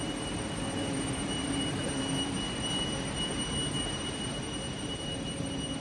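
Polregio electric train standing at the platform, its onboard equipment running with a steady hum under a constant high-pitched whine.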